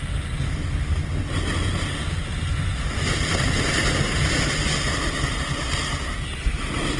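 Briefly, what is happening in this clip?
Snowboard sliding and carving over packed snow: a steady scraping hiss that swells and fades with each turn, mixed with wind rushing over the microphone.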